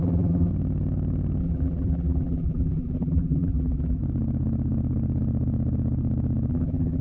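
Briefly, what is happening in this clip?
Triumph Scrambler 1200 XC's 1200 cc parallel-twin engine running under way on the road.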